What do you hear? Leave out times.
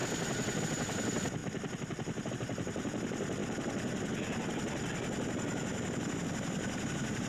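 RCAF CH-147F Chinook tandem-rotor helicopter running on the ground with both rotors turning, its turboshaft engines and rotor blades making a loud, dense noise.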